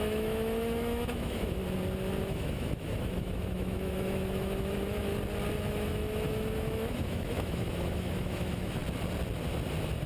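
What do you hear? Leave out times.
Subaru WRX's turbocharged flat-four engine under hard acceleration on a race track, its note rising in pitch and stepping down at each gear change, easing off and picking back up through corners. Heavy wind rush on an outside-mounted camera mixes with the engine.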